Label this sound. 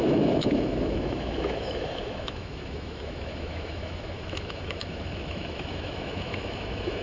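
surf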